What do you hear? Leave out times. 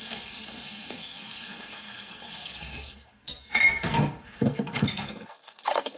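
Tap water running into a stainless steel kitchen sink while glass jars are washed by hand, with sharp clinks and knocks of glass against glass and the sink.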